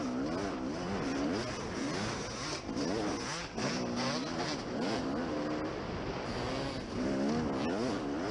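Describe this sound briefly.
Dirt bike engine being ridden hard on a rough trail, its pitch rising and falling constantly as the throttle is worked, with wind rush and knocks from the bumps.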